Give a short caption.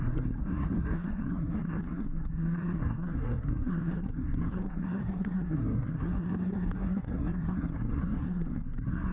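Losi DBXL 1/5-scale buggy's 29cc two-stroke petrol engine running hard, heard from a camera mounted on the buggy, its pitch rising and falling with the throttle.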